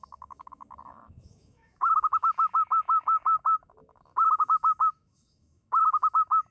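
Zebra dove (perkutut) calling. A fainter quick trill comes first, then three loud runs of short, clipped, hooked notes: about a dozen in the first run, then two shorter runs of five or six.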